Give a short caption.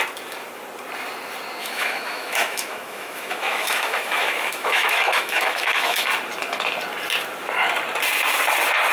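Adhesive vinyl architectural film (3M DI-NOC) being worked by hand: irregular rustling and scraping as it is trimmed with a knife at the floor, its paper liner peeled away and the film pressed onto the column, with scattered small clicks.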